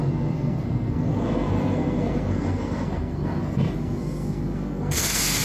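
MF 77 metro train running slowly along a station platform, a steady low rumble of wheels and running gear with a faint click. About five seconds in, a sudden loud hiss of air starts and holds, as the train comes to its stop.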